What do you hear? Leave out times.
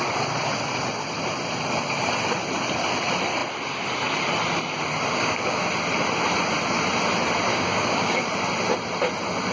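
Steady rush of flowing canal water.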